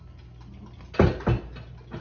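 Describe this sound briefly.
A few separate clinks and knocks of dishes and utensils being handled on a kitchen counter.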